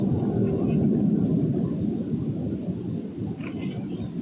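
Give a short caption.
A steady high-pitched insect chorus, with a low rumble underneath and a few scattered clicks.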